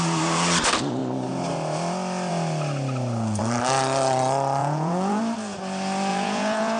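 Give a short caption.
BMW 3 Series rally cars (E36 and E30) driven flat out one after another, engines revving high with the pitch climbing and dropping again and again through the gear changes.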